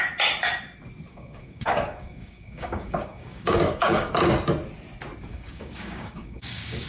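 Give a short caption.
A wooden spatula taps ground beef out of a glass bowl into a nonstick frying pan in a quick run of about seven knocks.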